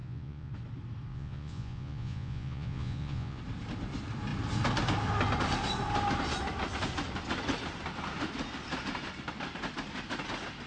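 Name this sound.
passenger train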